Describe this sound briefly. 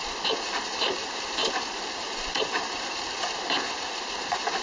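About eight faint, irregular clicks and taps as a tin-and-plastic toy ship is handled, over a steady low hiss.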